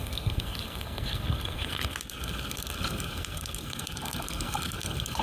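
Dry grass catching fire in a heap of charcoal, giving irregular sharp crackles and pops that start about one and a half seconds in.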